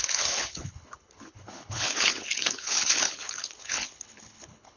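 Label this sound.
footsteps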